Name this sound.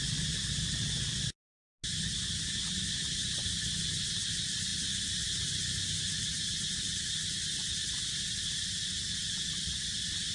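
insects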